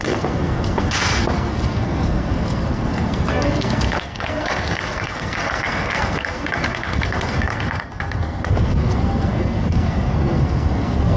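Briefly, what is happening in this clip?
Rifles being slapped, caught and struck by hand during army drill team rifle drill: a string of sharp, separate clacks.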